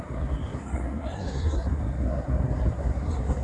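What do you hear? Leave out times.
Wind rumbling on the microphone.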